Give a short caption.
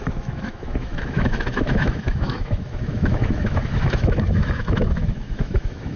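A mountain bike ridden fast down a dirt singletrack, heard through the rider's action camera: wind buffeting the microphone, tyres on dirt, and the bike's chain and frame rattling and knocking over bumps.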